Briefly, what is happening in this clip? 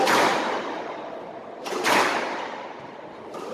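Squash rally.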